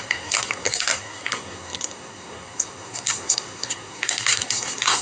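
Irregular light clicks and taps of a gift package being handled and opened by hand.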